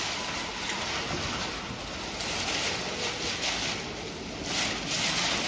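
Steady rushing noise that swells and fades, wind buffeting the microphone.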